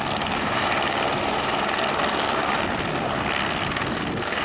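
Single-engine light helicopter of the Eurocopter AS350 Écureuil type hovering close by, a steady dense rotor and turbine noise that cuts off suddenly at the end.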